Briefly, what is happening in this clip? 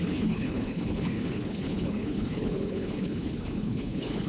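Steady low background rumble of outdoor ambience, with a few faint clicks.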